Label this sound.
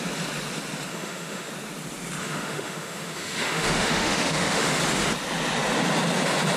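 surf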